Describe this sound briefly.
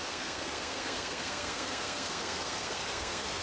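Steady, even hiss of outdoor ambience, with no distinct calls or clicks.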